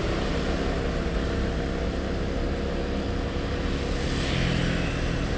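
Motor scooter engine running while riding in traffic, with wind and road noise on the helmet-mounted mic. A brief louder rush of noise comes about four and a half seconds in.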